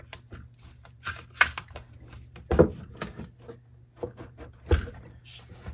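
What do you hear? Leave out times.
Plastic recoil starter housing being pressed and twisted by hand onto a Troy-Bilt TB22EC string trimmer engine, giving irregular clicks and knocks of plastic on plastic as it fails to seat fully.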